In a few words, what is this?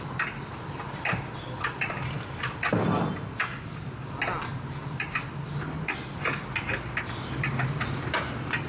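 metal parts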